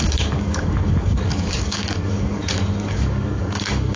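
Folded paper slips being handled in a plastic mesh cup and one being unfolded: scattered light paper rustles and a few sharp clicks over a low steady hum.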